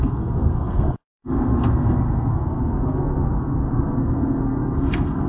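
Steady low rumble with a faint hum on a small fishing boat, dropping out completely for a moment about a second in.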